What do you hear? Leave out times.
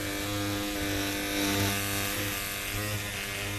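Electric hair clippers buzzing while trimming hair. The low buzz keeps cutting in and out and swelling as the blades work through the hair.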